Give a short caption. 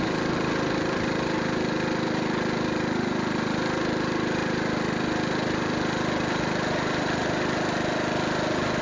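Small gas engine of a Phatmoto Rover motorized bicycle running at low speed.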